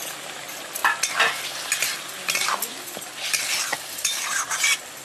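A spatula stirring and scraping a wet, simmering masala gravy with dal in a metal kadai, over a steady bubbling sizzle. The scraping strokes begin about half a second in and come irregularly, about two a second.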